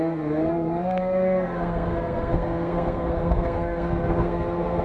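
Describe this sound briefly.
Aprilia SR50R scooter's 50 cc two-stroke single-cylinder engine under way.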